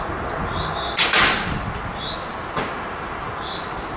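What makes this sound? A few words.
air rifle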